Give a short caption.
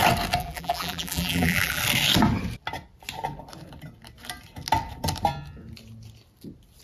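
Gloved hands working on a metal lamp base as it is taken apart: rustling, light knocks and clicks from handling the base, wires and small parts.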